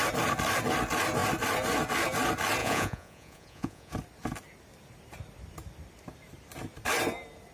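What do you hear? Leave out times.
Handsaw cutting across a wooden plank.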